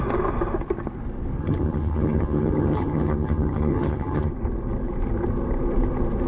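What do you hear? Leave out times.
Steady low rumble of wind and road noise on a bike-mounted camera's microphone while riding.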